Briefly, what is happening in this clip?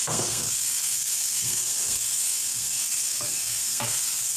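Sliced champignon mushrooms and onion sizzling steadily in hot rapeseed oil in a frying pan, stirred with a spatula. There are a few short knocks and scrapes of the spatula against the pan.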